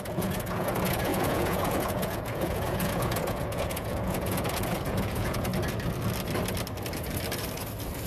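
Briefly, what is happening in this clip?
Battery-powered golf cart driving over rough farm ground: a steady rumble with fine rattling.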